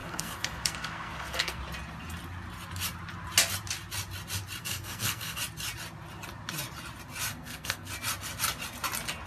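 Manual pole pruning saw cutting through an olive branch with repeated back-and-forth strokes, faster and more regular in the second half. One louder click stands out about three and a half seconds in.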